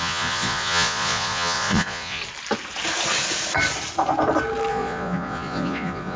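Chicken pieces sizzling in oil in a wok while being stirred with a wooden spatula, stopping a little over one and a half seconds in. About three and a half seconds in comes a sharp metal clank as the wok is tipped over a metal strainer in the sink to drain off the juice the chicken has released.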